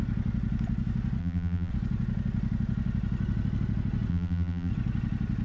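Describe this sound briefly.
Dual-sport motorcycle engine running steadily while riding a dirt trail, with scattered light knocks from the bike over the ground.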